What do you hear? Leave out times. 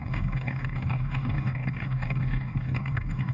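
Steady rush of wind and water on an A-Class foiling catamaran sailing at speed, with spray coming off the hull. A heavy, constant low rumble from wind buffeting the camera's microphone runs beneath it.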